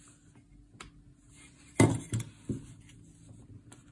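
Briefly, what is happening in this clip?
Plastic parts of a snap-together Airbus A320neo model airplane being handled and pressed together: scattered clicks and knocks.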